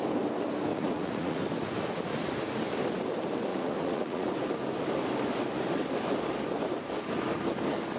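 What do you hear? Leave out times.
Motorboat engine running steadily under wind buffeting on the microphone.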